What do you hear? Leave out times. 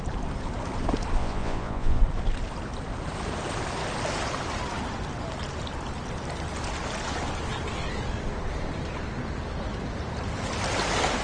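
River motor ship passing close by: a steady low engine rumble under the wash of water, with wind on the microphone.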